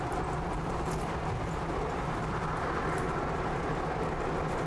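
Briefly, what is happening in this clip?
Scania N280UD double-decker bus under way, heard from the rear of the upper deck: a steady low engine drone mixed with road and body noise.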